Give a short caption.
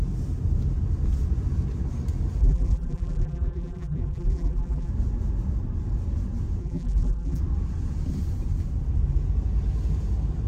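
Inside a moving car: the steady low rumble of the engine and tyres on the road, heard in the cabin.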